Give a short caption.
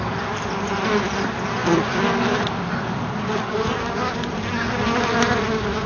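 Steady buzzing of a crowd of honey bees heard up close at the entrance of a wild colony in a tree trunk, many wingbeat tones wavering and overlapping as bees fly around.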